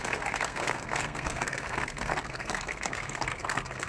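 Crowd applauding steadily, many hands clapping, with a low steady hum underneath.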